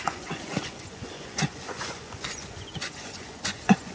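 Hands digging in wet mud, with irregular soft thuds and slaps as clods are scooped and tossed, about six hits, the loudest near the end.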